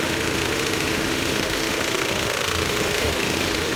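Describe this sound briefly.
A small wooden passenger boat's engine running steadily under way, a continuous low drone with water and wind noise beneath it.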